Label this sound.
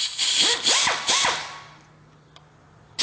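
ratchet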